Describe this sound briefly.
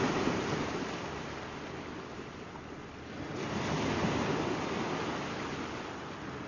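Ocean surf breaking over rocks.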